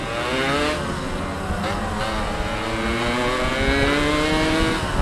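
Two-stroke Yamaha RX-King motorcycle engine pulling under way. Its pitch climbs, dips about a second in as if shifting gear, then rises slowly for several seconds before easing off near the end.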